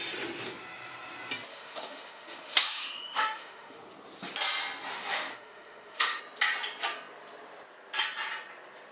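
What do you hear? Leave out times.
Metalworking sounds: steel bar clanking and scraping on a steel welding table, a horizontal metal-cutting band saw running steadily through steel flat bar.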